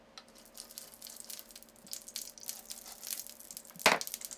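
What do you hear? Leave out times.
Utensil clicks and scrapes against a bowl as cornbread batter is scooped.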